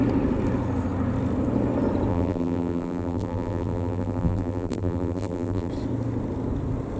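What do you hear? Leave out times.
Boeing B-17G Flying Fortress's four Wright Cyclone radial engines in flight, a low drone that fades steadily as the bomber flies away.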